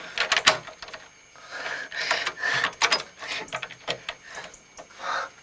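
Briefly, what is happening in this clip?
Metal handle and lock of a wooden door being worked by hand: irregular clicks, rattles and knocks.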